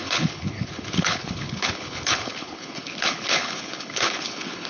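Field recording of a tea plucker snapping tea leaves off the bushes by hand: a quick run of sharp snaps, about one or two a second.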